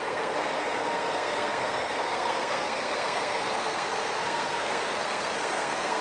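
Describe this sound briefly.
Class 57 diesel locomotive's turbocharged EMD engine running hard under power as it hauls a train away, loud and steady.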